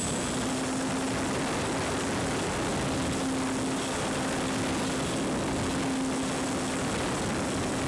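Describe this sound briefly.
Electric motor and propeller of an RC model airplane, heard loud and close from a camera on its fuselage: a steady propeller drone under heavy rushing noise.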